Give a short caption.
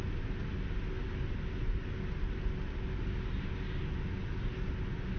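Steady road and engine noise heard inside a moving car's cabin, with a constant low hum and a few brief thumps.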